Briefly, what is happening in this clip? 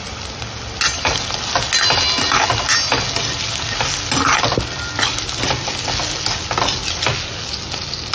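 Masala-coated drumstick pods going into onion and tomato frying in oil in a metal kadhai, sizzling, while a metal spoon scrapes, taps and clinks against the pan and the bowl throughout.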